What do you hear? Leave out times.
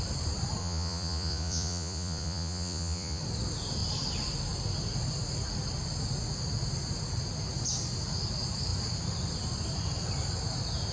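Insects chirring steadily in a high, pulsing drone over a steady low rumble, with a few short high chirps and falling calls scattered through.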